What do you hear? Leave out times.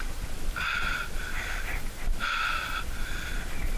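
Bicycle riding along a paved path: low wind rumble and bumps.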